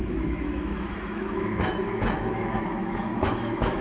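Hankai Tramway streetcar no. 353 rolling past close by at low speed, with a steady rumble. Four sharp wheel clacks on the rails come in the second half.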